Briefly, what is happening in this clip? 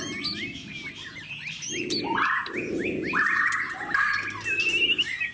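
Caged white-rumped shamas singing in a dense, overlapping stream of loud whistled phrases, quick trills and harsh calls, more than one bird at once.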